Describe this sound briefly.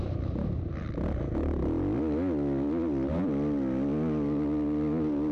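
Motocross bike engine heard loud and close from the bike itself, revving hard and backing off again and again, its pitch climbing and falling several times as the rider accelerates and slows around the track.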